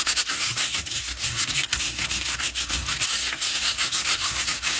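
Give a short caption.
Rusted sheet-steel trunk floor being sanded by hand with 400-grit sandpaper: rapid back-and-forth scratchy strokes.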